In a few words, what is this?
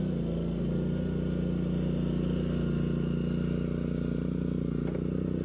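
skid steer engine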